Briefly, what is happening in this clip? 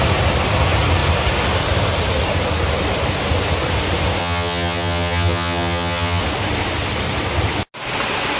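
Stream and waterfall rushing through a rocky gorge.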